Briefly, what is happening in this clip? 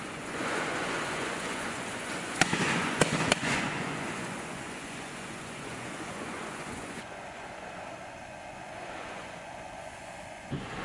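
Hurricane-force wind gusting and heavy rain.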